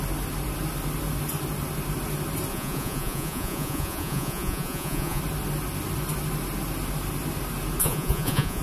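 Kitchen range hood fan running with a steady hum over the stove. A few light clinks of cookware come near the end.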